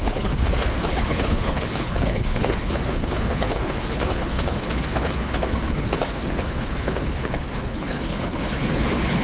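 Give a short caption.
British Rail Class 50 diesel-electric locomotive's English Electric V16 engine running steadily as it approaches, with wind rumbling on the microphone.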